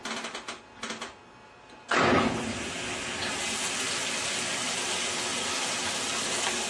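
A few light clicks, then, about two seconds in, water starts abruptly and keeps rushing steadily into the tub of a Whirlpool direct-drive top-load washer as it fills for a wash.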